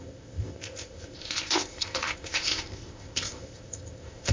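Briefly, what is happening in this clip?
Cooked lobster shell being cracked and pulled apart by hand, with soft wet tearing of the meat between a few sharp cracks.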